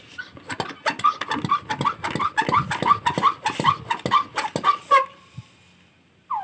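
Hand pump of a pressure garden sprayer being worked fast, a clicking squeak on every stroke at about four to five strokes a second, pressurizing the tank; it stops suddenly, and a few shorter squeaks follow about a second later.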